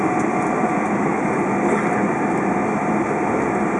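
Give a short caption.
Steady cabin hum of a Boeing 777-200 taxiing, its engines at low taxi power, with a few steady whining tones over the noise.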